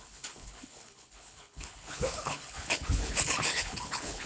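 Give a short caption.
Dog panting and scuffling while tugging at a rope toy.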